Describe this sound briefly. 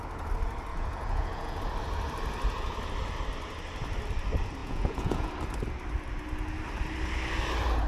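Teverun Blade GT II electric scooter under way: heavy wind rumble on the microphone, with a faint steady motor whine underneath.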